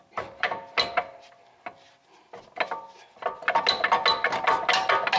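Metal-on-metal clinking and rattling from a front brake caliper assembly as it is rocked back and forth against the rotor to work it free after its mounting bolts are out. There are a few clinks about half a second in, then a quick run of rattles from about three and a half seconds in.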